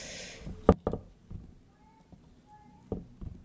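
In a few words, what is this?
breathing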